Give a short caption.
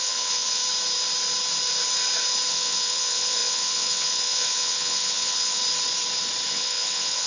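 Handheld rotary tool spinning a small wire brush wheel against a rusted steel vernier caliper, scrubbing off the rust with a steady high-pitched whine.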